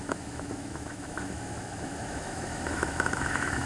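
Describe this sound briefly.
Motorcycle on the move, heard from the rider's camera: a steady engine drone mixed with wind and road noise.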